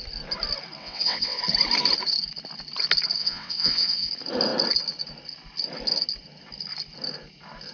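Spinning reel and rod being worked as a channel catfish on cut bait is brought in, with irregular handling noises and two louder rough bursts, one about halfway and one near the end. A steady high chirring of night insects, crickets, runs behind.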